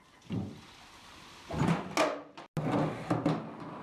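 A skateboard knocking and clacking against a wooden skate box with a metal edge: several sharp thumps, some with a short scrape or ring after them, as the board and trucks land on the box and slide along it.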